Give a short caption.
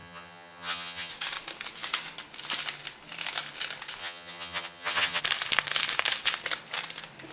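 Small clear plastic sachet of sugar sprinkles crinkling as it is worked between the fingers close to the microphone.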